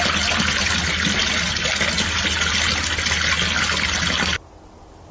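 Water splashing and trickling steadily over a small garden fountain. It cuts off suddenly near the end, leaving only a faint hiss.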